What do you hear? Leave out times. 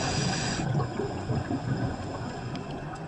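Scuba diver breathing through a regulator underwater.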